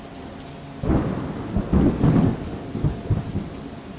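Steady rain, then about a second in a deep rumble of thunder that swells and fades in uneven waves, dying away near the end.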